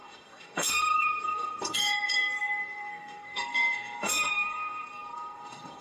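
Metal bells struck one after another, each strike ringing on with several clear tones that slowly fade and overlap the next. There are strikes about half a second in, just over one and a half seconds in and about four seconds in, with a lighter one shortly before the last.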